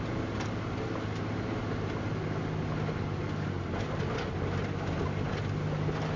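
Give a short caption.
Engine of a six-wheel propane bobtail tanker truck running steadily as it climbs a rough gravel road, heard from inside the cab, with frequent rattles and knocks from the bumpy road.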